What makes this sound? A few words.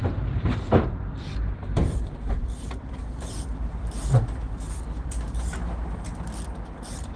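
ratchet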